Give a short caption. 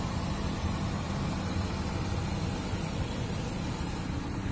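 Maruti Suzuki Alto's three-cylinder petrol engine idling steadily after a half overhaul with new piston rings, head gasket and timing belt. The mechanic calls it silent and running perfectly.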